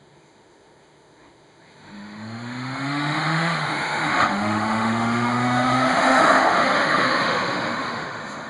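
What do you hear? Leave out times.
1994 Saturn SL1's 1.9-litre four-cylinder engine accelerating through the gears as the car drives past and away, with tyre noise on the road.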